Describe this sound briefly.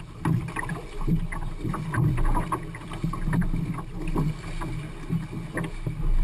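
Water sloshing against a canoe's hull in a shallow, stony river, with frequent short knocks and bumps carried through the hull as the canoe is moved along.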